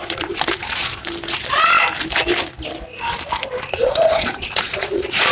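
Woven plastic sack rustling and crinkling in irregular bursts as its mouth is handled and stitched shut with a needle and twine. About one and a half seconds in, a short high-pitched call rises over the rustling.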